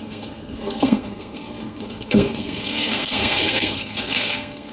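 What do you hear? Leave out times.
Metallic foil gift wrap crinkling and tearing as it is pulled off a framed picture.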